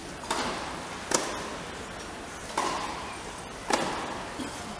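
Tennis ball struck by rackets in a rally on a grass court, beginning with a serve. There are five sharp hits, about one every second and a half.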